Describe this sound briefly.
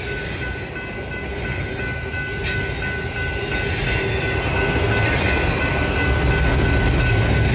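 Double-stack intermodal freight train rolling past.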